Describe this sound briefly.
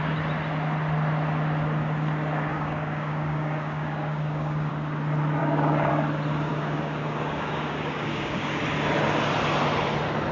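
Cessna 337A Super Skymaster's two piston engines and propellers, front and rear in push-pull, droning steadily on approach.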